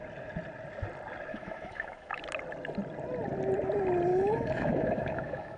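Swimming-pool water heard underwater: muffled sloshing and bubbling as people move through it, with a wavering, voice-like hum about three to four and a half seconds in.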